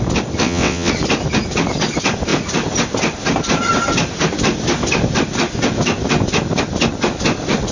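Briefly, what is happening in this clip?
Modified Hall 7903, a two-cylinder 4-6-0 steam locomotive, running close by with a rapid even beat over a rumble and hiss.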